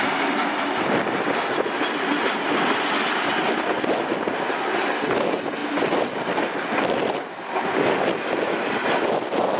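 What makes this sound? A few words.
steam train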